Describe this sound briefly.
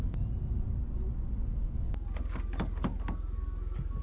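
Steady low rumble of a car on the road.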